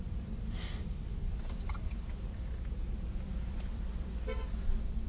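Steady low vehicle rumble heard from inside a van's cab. About four seconds in there is a short pitched toot, and just before the end a thump.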